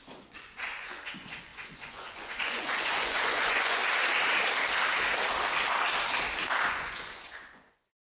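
Audience applauding, building over the first few seconds, holding steady, then dying away and cutting off abruptly near the end.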